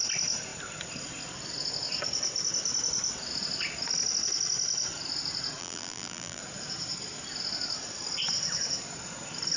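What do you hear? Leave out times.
Insects calling in forest.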